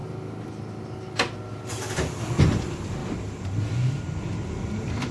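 Interior of an R62A subway car standing at a station: low rumble with two sharp knocks, then near the end the traction motors start a rising whine as the train begins to pull out.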